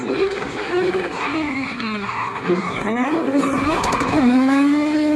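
Drift car sliding sideways with its tyres screeching, the engine revving up and down several times, then held steady near the end.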